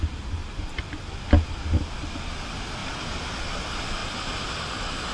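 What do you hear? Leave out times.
River rapids rushing through a rock canyon as a steady hiss, with wind rumbling on the microphone.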